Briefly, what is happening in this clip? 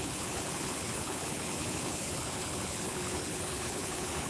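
Large band sawmill running and sawing a teak slab: a steady machine drone.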